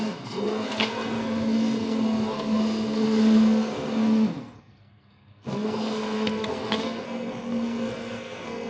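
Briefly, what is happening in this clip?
Electric stick blender running in a steel pot of potassium-hydroxide soap paste, a steady motor hum with occasional clicks.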